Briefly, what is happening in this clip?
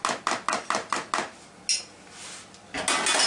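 Cornbread batter being stirred with a Swedish dough hook in a mixing bowl: scattered knocks and clicks of the utensil against the bowl.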